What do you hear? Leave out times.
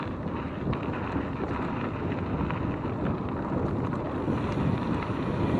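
Mountain bike rolling fast down a dirt and gravel trail: steady tyre noise and rattling of the bike.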